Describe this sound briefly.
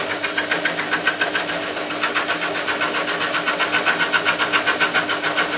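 Homemade wood lathe driven by an old cutoff-saw motor.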